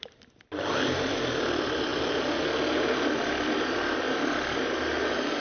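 Dynabrade DB8 forced-rotation dual-action polisher running a foam cutting pad over car paint, a steady machine noise that starts abruptly under a second in after a few light clicks.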